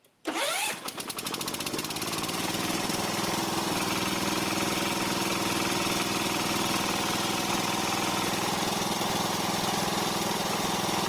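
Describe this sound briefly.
John Deere 140 garden tractor's Kohler single-cylinder engine.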